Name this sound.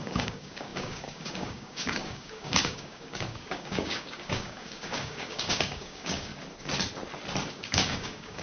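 footsteps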